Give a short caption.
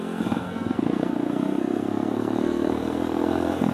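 Kawasaki D-Tracker 150 SE's single-cylinder four-stroke engine running under way, heard from the rider's position. Its note rises and falls several times as the throttle is opened and closed.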